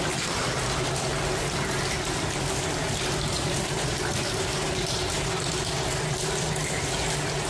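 Water trickling and dripping in a wet, flooded railway tunnel: a steady run of water with scattered faint drips.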